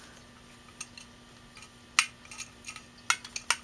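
Small metal parts of a dismantled Maxtor DiamondMax 9 hard drive clicking and clinking as the head assembly is handled by hand: a few sharp ticks, coming closer together in the last second and a half.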